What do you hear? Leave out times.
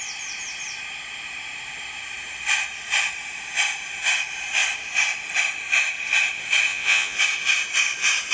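16mm-scale model Barclay 0-4-0 tank locomotive sounds a short whistle toot.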